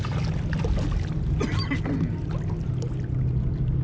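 A boat motor humming steadily, with faint water sounds and a few light knocks.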